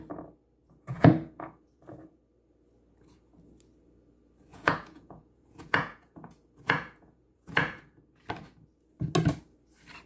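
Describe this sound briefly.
Kitchen knife cutting squash on a wooden cutting board.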